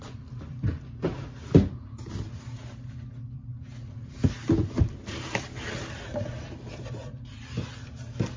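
A large cardboard advent calendar box being handled: cardboard rubbing and scraping, with several sharp knocks, the loudest about one and a half seconds in and a quick run of three about four and a half seconds in.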